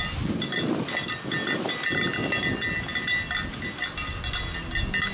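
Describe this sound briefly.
A small bell jingling irregularly, with ringing high notes and light clinks, over rustling through vegetation.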